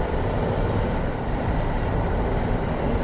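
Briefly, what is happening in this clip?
Car driving slowly over a rough lane, heard from inside the cabin: a steady low rumble of engine and tyres, with a few light knocks from bumps.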